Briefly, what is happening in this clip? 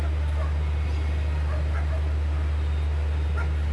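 Steady low drone of a train standing at the platform, its engine running without let-up.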